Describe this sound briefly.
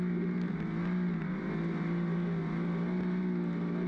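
Winged dirt sprint car's V8 engine at racing speed, heard from on board the car.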